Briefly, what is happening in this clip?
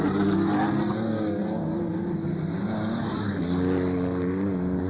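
Off-road race trucks' engines revving as they pass on a dirt track, several engines heard at once, rising and falling in pitch.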